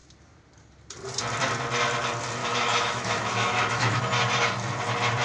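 Electric motor of a chain-driven half-bag mortar mixer switching on about a second in. The motor, chain drive and turning paddles then run steadily, with a low hum and a constant rattle.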